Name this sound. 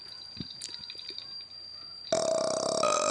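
burp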